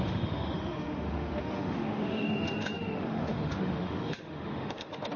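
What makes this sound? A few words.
utensils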